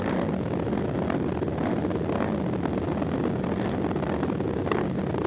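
Several racing quads' engines idling together on a start line, with riders blipping their throttles so the pitch keeps rising and falling.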